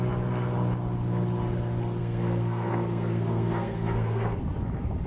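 Engine idling steadily, then cutting off about four seconds in.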